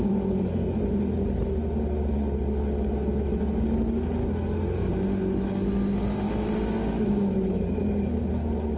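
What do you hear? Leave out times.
Super Pro race truck's engine heard from inside the cockpit at racing speed.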